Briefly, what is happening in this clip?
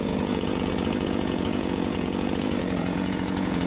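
Chainsaw running steadily, its pitch shifting slightly a few times.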